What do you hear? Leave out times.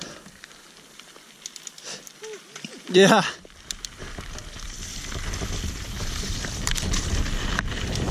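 Wind rushing over an action camera's microphone, mixed with tyres rolling on dirt, as a full-suspension mountain bike descends singletrack.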